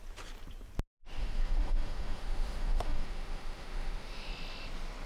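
Wind rumbling on the microphone with camera handling noise, broken by a brief dropout about a second in. A short high chirp comes near the end.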